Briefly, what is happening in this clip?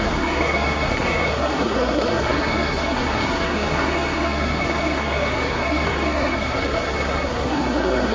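Caterpillar C7 diesel engine running to power a bucket truck's hydraulic boom.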